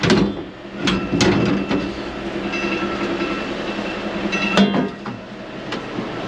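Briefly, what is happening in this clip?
Metal clanking and rattling as a steel step ladder and other gear are pulled from a truck locker and handled, with repeated sharp knocks scattered through, over a steady mechanical hum.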